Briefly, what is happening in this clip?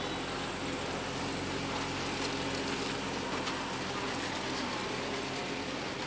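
Steady mechanical noise of a car assembly plant.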